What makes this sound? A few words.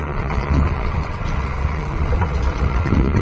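diesel engine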